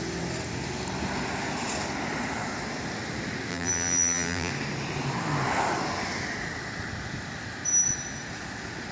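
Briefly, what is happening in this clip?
Road traffic going by, cars and trucks passing one after another in repeated swells.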